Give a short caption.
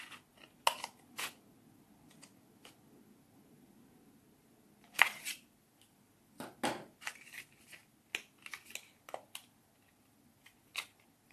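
Scissors snipping through a folded paper plate.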